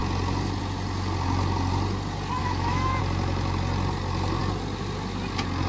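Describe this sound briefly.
JCB 3DX Xtra backhoe loader's four-cylinder diesel engine running with a steady low drone as the machine works its front bucket through deep pond mud.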